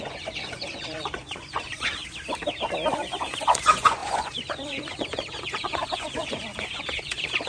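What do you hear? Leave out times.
Chickens clucking while they feed.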